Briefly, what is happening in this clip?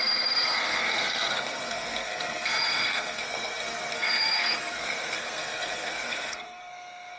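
A metal lathe running under power while turning a worn shaper part round again, heard muffled through the camera's protective housing.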